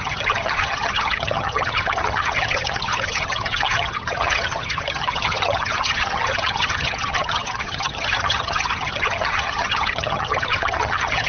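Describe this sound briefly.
A small trickle of water falling from a rock ledge into a shallow pool, splashing and dribbling steadily without a break.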